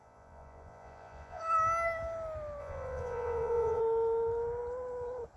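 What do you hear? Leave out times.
A house cat yowling. First comes a short call that rises and falls.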